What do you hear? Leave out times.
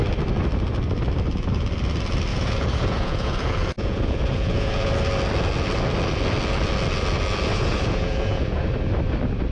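Two-stroke Yamaha F1ZR underbone motorcycle engine running on the move, its pitch drifting slowly with the throttle, over heavy wind rumble on the microphone.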